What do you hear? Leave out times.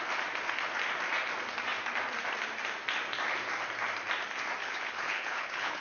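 Audience applauding steadily.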